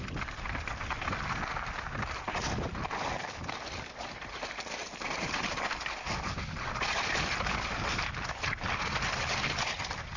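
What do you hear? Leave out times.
Wind buffeting the microphone over the rattle, knocks and tyre noise of a mountain bike riding fast down a rough natural trail.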